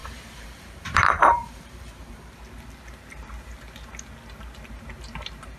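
Ceramic bowl set down on a tile floor: two quick clacks and a short ring about a second in. Then faint, irregular small clicks of a cat eating soft fish from the bowl.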